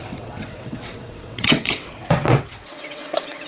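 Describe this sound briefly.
Leather and small tools being handled by hand on a work surface: irregular sharp clicks and taps with soft rustling of the leather, over a faint steady hum.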